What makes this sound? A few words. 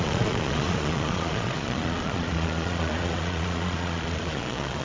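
traffic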